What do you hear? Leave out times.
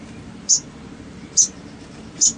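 A sunbird calling.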